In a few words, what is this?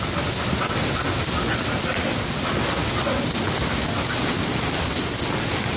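dog claws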